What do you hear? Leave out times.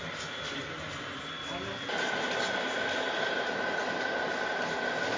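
Scale RC trucks running on a dirt construction layout, a steady mechanical drive noise with some whine, over a background of people's voices.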